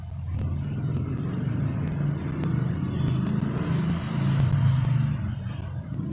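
A road vehicle passing by: a low engine rumble with a hiss above it that swells, is loudest about three and a half to four and a half seconds in, then fades.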